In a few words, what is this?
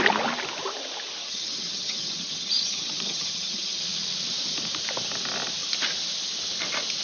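kayak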